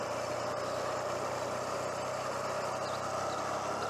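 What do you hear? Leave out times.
1996 Honda CMX250C Rebel's small parallel-twin engine running at low road speed.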